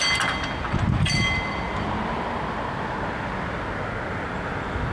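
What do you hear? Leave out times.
Level-crossing barrier arms coming down and clanking onto their rests.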